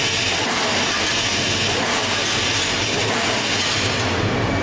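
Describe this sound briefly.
Running CNC beam-punching line for lorry chassis beams, heard as a steady, loud mechanical din.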